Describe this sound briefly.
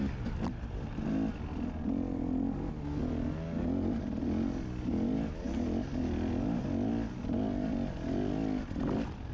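Dirt bike engine revving up and down continuously under load while climbing a steep, rocky dirt hill, with a few sharp knocks as the bike hits rocks.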